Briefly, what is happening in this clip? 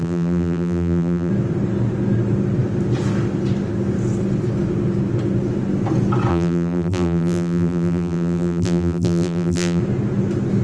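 A steady low mechanical hum of an unseen machine, with knocks and clicks of a vase and flower stems being handled on a counter.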